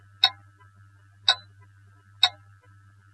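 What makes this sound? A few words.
clock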